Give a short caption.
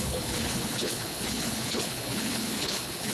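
CNC fiber laser cutting holes in 11-gauge steel square tubing: a steady hiss of cutting and machine noise.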